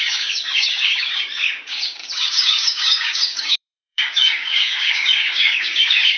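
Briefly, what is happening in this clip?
Many birds chirping and chattering together in a dense, continuous flock chorus.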